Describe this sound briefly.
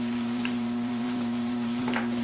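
Steady electrical hum from the high-voltage transformer and arcs of a homemade Jacob's ladder.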